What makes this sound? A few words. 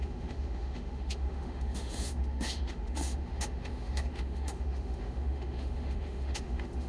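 truck engine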